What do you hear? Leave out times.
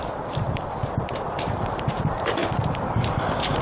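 Footsteps of a person walking on a paved path, a scatter of light steps, over a rushing noise that grows steadily louder.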